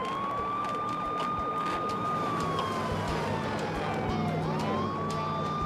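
A vehicle siren wailing in a slow cycle. Its pitch climbs quickly, holds high for about two seconds, slides slowly down, then climbs and holds again near the end.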